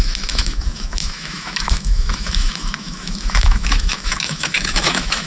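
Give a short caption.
Small wood campfire crackling, with rustling and light knocks as a wire grill basket and sticks are handled over it.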